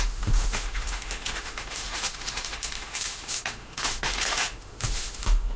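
Hands handling a trading card box and its wrapped pack: cardboard and plastic wrapper rustling and crinkling, broken by irregular taps and knocks, the loudest a thump near the end.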